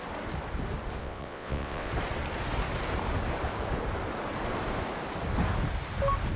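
Wind gusting against the microphone over the steady wash of sea waves on the shore.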